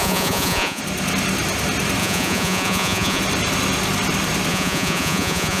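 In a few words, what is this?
belt sander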